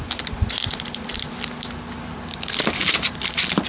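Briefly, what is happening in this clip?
Crinkling and rustling of plastic craft-supply packaging being handled.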